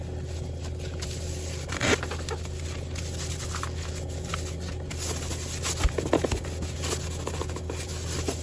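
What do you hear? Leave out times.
A cloth wiping and rubbing across the plastic floor of a freezer compartment, with a few light knocks, over a steady low hum.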